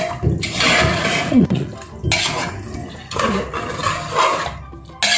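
A metal spoon stirring and scraping thick mutton curry around an aluminium pressure cooker pot, in a run of strokes about a second long.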